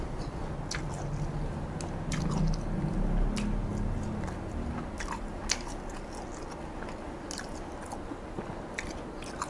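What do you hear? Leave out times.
Close-miked chewing and biting of bún đậu mắm tôm (fried tofu, rice vermicelli and fresh herbs dipped in fermented shrimp paste), with frequent wet mouth clicks. The tofu has gone soft rather than crisp.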